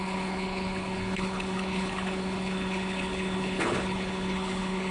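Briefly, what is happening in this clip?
A steady electrical hum, with a handful of brief clicks and taps scattered through it.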